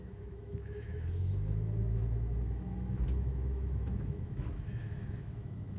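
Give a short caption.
Car engine and tyre rumble heard from inside the cabin as the car drives slowly. It swells a few times as the car picks up speed.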